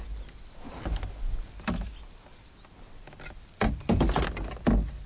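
Kayak paddle and gear being handled in a plastic sit-on-top kayak, knocking against the hull: several separate thumps, the loudest about one and a half seconds in and twice near the end.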